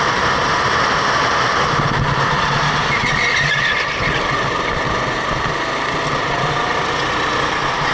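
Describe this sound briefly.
Go-kart engines running on a track, their pitch rising and falling with throttle, with a few short high squeals.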